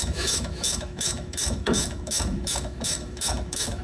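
18 mm ratchet clicking in a steady rhythm, about three clicks a second, as it loosens a front brake caliper bolt.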